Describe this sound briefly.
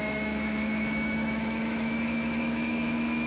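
Citroën Saxo rally car's engine, heard from inside the cabin.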